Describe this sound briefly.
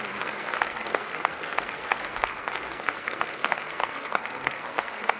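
Theatre audience applauding.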